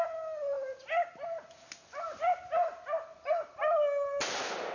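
Beagles baying on a rabbit's trail, mixing long drawn-out howls with short chop barks. About four seconds in, a single loud shotgun blast cuts across them and echoes away.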